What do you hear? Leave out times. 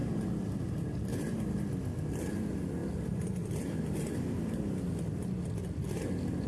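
Two Yamaha RD350 two-stroke parallel-twin motorcycle engines running together: one high-torque and one low-torque version.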